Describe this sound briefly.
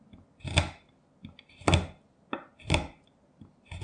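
Packaging of a boxed milk-chocolate bar rustling and crinkling as it is opened.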